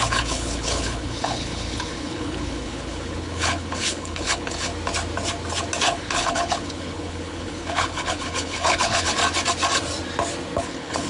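Scraping stir-fried pork and cabbage that has stuck to a frying pan out into a bowl, in several runs of quick, rasping scrapes over a steady low hum.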